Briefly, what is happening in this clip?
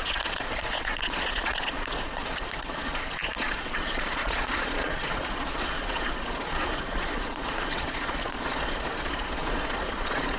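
Buffalo Charger bicycle rolling along a dirt track.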